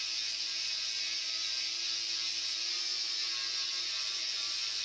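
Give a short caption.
Harbor Freight Warrior angle grinder with a 36-grit flap sanding disc grinding welds flush on a steel truck frame, running steadily under load.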